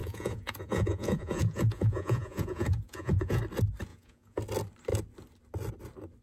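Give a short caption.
Scratching, scraping and clicking handling noise from a wooden hive frame being held up and turned.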